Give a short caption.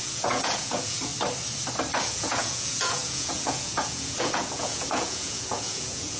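Chopped onions sizzling steadily as they brown in a dry surgical stainless steel pan with no oil.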